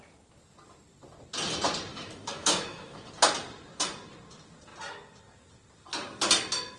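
Steel stock trailer's rear gate being swung shut and latched: a series of metal clanks and rattles, the loudest about three seconds in and another cluster near the end.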